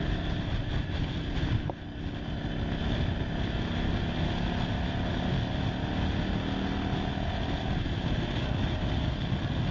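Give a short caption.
Yamaha Virago 750 V-twin engine under way, heard from the saddle.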